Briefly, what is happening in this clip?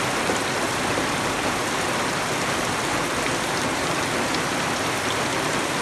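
Steady rain falling on garden foliage and wet ground, an even, unbroken hiss with faint scattered drop ticks.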